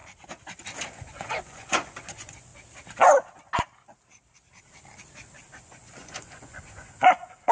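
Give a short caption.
A dog whining and yipping in short, quick bursts, excited at a lizard it has scented hidden in a junk pile.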